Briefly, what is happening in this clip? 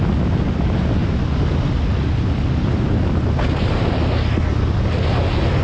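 Harley-Davidson Sportster XL1200R's air-cooled 1200 cc V-twin engine running steadily at expressway speed, with heavy wind rushing over the microphone.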